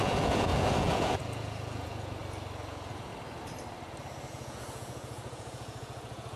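Motor scooter running with road and wind noise that drops off abruptly about a second in, then fades as the scooter slows to a stop, leaving a faint, even low pulse of the engine idling.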